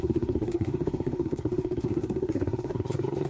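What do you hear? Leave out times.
Small engine of a homemade mini tractor built as a Ford 3600 replica, running with an even, rapid chugging beat as it pulls a loaded trailer.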